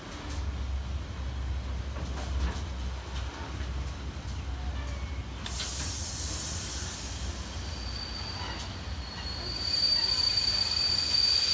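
Container freight train wagons rolling past with a steady low rumble and the odd click from the wheels over the rails. About two-thirds of the way through, a steady high-pitched squeal from the wagons sets in and holds.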